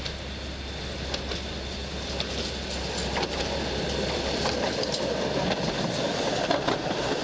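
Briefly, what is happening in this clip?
W5-class streetcar rolling toward and past on its track: a steady rumble that grows louder as it nears.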